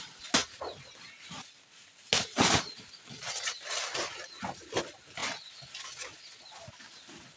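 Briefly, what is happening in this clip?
Irregular rustling crashes and knocks of banana plants being cut and pulled down by hand.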